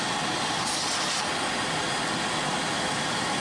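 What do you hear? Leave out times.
A vacuum cleaner running steadily, sucking carbon gunk scraped loose with a small screwdriver out of clogged EGR ports in an intake manifold. Its steady whoosh is broken now and then by brief louder, hissier moments.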